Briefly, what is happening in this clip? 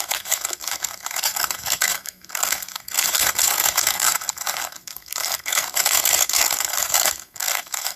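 Plastic 3x3 speedcube being turned fast.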